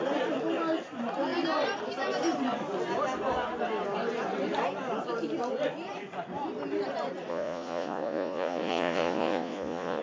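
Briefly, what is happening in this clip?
Overlapping chatter of many voices talking and calling out at once, from players and spectators around the pitch, with no single clear speaker.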